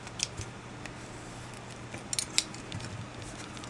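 Scissors snipping through the ends of nylon paracord: a few faint, sharp cuts and clicks, a pair about half a second in and a cluster a little past two seconds.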